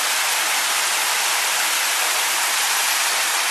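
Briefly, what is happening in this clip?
Decorative garden fountain: water falling from a ledge and splashing steadily into its basin.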